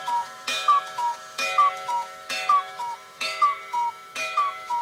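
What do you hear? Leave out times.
Anton Schneider model 86/9 Black Forest cuckoo clock with a Regula one-day movement calling the hour.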